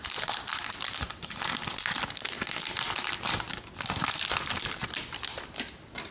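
Foil wrapper of a 1990 Leaf baseball card pack crinkling and tearing as it is opened by hand, a dense run of quick crackles that dies away about six seconds in.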